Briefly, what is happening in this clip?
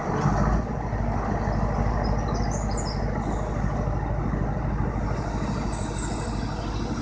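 Timber lorry's diesel engine running steadily to drive its hydraulic log-loader crane.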